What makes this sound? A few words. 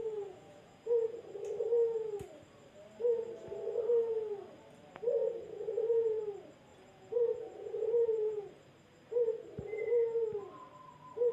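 dove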